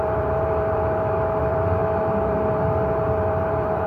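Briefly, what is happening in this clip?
Steady machine hum holding a few fixed tones over a low rumble, with a few faint ticks.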